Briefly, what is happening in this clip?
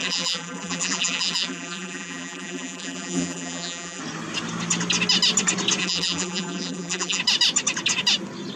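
Zebra finches singing.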